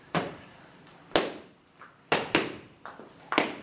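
Boxing gloves smacking against focus mitts in pad work: a series of sharp, irregularly spaced slaps, the loudest about one and a half seconds in.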